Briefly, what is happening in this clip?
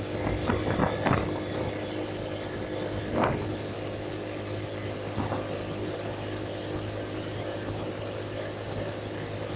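Small motorcycle engine heard from the rider's seat while riding.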